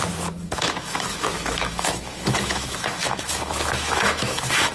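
Clear plastic packaging of a cross-stitch kit crinkling softly as it is handled, with scattered light crackles and clicks.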